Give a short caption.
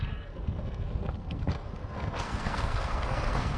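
Wind buffeting the handlebar camera's microphone as a road bike rolls along a gravel road.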